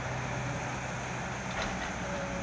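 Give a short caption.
Caterpillar hydraulic excavator's diesel engine running steadily with a steady whine.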